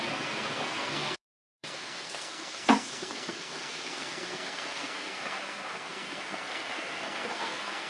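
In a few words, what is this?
ambient noise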